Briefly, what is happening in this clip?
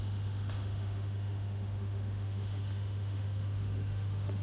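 Fire engine's diesel engine idling, a steady low drone heard inside the cab.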